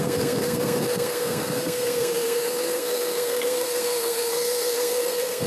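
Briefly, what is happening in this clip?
Bladez 250 W electric scooter motor driving the rear wheel of a converted mountainboard under way: a steady whine holding one pitch over road and wind noise.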